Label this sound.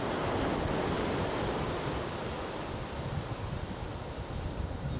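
ocean waves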